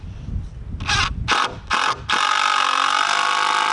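Cordless DeWalt impact driver driving a screw into thick wooden boards: a few short trigger bursts to start the screw, then one steady run of about two seconds near the end as it drives the screw home.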